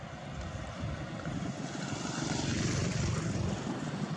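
Airbus A321 jet engines at takeoff thrust during the takeoff roll, a deep roar with a hissing top that grows louder as the airliner approaches, peaking about three seconds in and then easing slightly.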